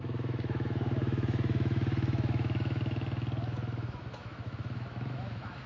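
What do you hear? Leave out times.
Outdoor background with a steady low hum.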